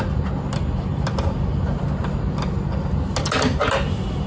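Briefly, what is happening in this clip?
Small scattered metal clicks and taps from a hand tool tightening the bolts of a piercing valve clamped onto a refrigerator's copper compressor tube.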